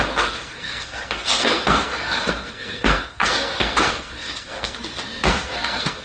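A series of irregular thuds of hands and feet landing on a rubber floor mat as burpees are done, with a push-up and a jump in each one.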